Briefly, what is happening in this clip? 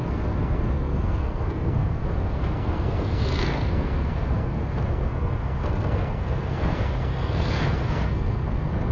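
Motorcycle engine running steadily at riding speed under a low rumble of wind and road noise, heard from the bike itself.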